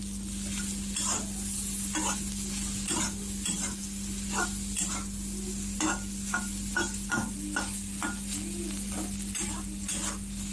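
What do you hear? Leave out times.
Bitter gourd slices frying in oil in a kadai while a metal spatula stirs them.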